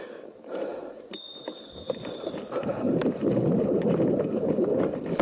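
A player running over grass with gear rattling and rubbing against the body-worn camera, then a quick string of about four airsoft rifle shots near the end as he stops and fires.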